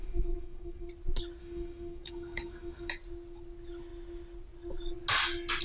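A steady low electrical hum with a handful of sharp, single computer-mouse clicks scattered through it, and a brief louder noise just before the end.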